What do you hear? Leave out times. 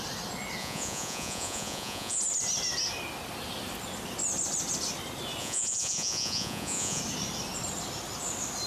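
Wild songbirds singing.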